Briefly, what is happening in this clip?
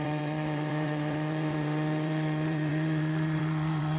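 Petrol engine and rotors of a large-scale Vario Bell 212 radio-controlled helicopter, running steadily as the model lifts off the grass and hovers low.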